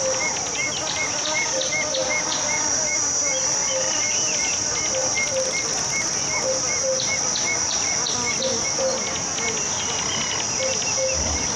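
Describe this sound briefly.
Steady, high-pitched drone of insects.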